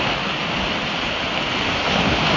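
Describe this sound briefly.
Small surf waves breaking and washing up the shore, with wind buffeting the microphone.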